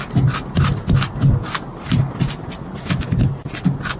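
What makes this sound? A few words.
kitchen handling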